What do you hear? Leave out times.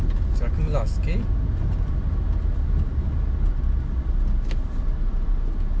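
Car cabin noise while driving through town: a steady low engine and road rumble, with a few brief clicks and knocks.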